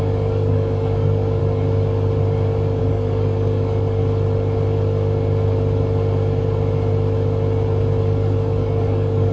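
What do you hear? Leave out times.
Hotpoint Aquarius WMA32 front-loading washing machine running on its spin programme before reaching full spin: the motor turns the drum slowly with a steady, even hum, sounding quite smooth.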